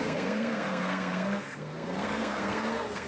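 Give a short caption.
Diesel engine of a short-wheelbase Nissan Patrol 4x4 revving hard under load as it climbs a steep dirt bank, its pitch rising and falling in several surges as the throttle is worked. Crowd voices are heard around it.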